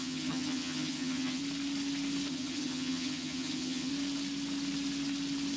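Green beans sizzling in an oiled skillet, a steady hiss, under a loud, steady machine hum of one pitch.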